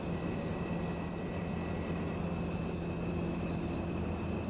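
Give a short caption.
Steady evening chorus of insects: a continuous high-pitched chirring that pulses at an even rate, over a faint low background hum.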